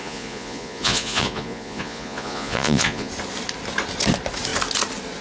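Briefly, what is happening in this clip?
Scattered knocks, clicks and short scrapes of objects being handled and moved about on a tabletop.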